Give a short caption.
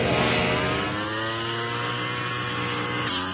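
Small engine of a grass-mowing machine running, its pitch drifting slowly up and down.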